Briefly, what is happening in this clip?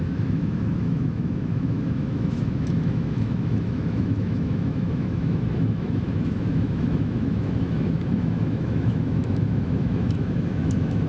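Steady low rumble of a Shinkansen Hikari train running at speed, heard from inside the passenger cabin, with a few faint ticks.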